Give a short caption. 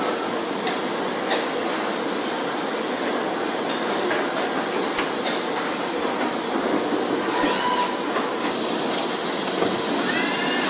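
Car assembly plant floor noise: a steady din of machinery and air, with occasional clanks of tools and metal parts.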